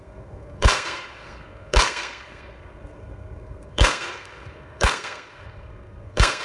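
Five single gunshots, unevenly spaced over about six seconds, each followed by a short fading echo.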